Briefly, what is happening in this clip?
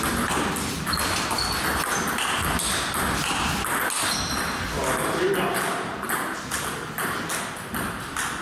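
Table tennis rallies: the ball clicking off rubber-faced bats and bouncing on the table in quick ticks, with breaks between points.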